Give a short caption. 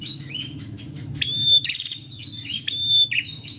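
Female prenjak calling.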